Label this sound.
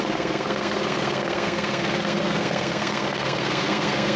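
helicopter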